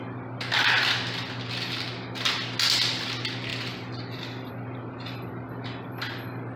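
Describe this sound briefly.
Short clicks and rattles of a garage door safety-sensor bracket and its parts being handled and fitted, over a steady low hum.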